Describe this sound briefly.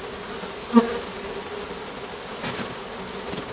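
A mass of honeybees buzzing steadily.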